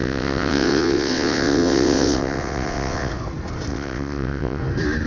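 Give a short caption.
Kawasaki KX250 two-stroke single-cylinder dirt bike engine revving up and down as the bike is ridden.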